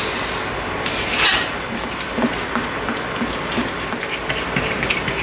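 Small bristle brush scrubbing and dabbing glue onto EVA foam, with soft scratchy strokes and light ticks and one louder swish about one and a half seconds in.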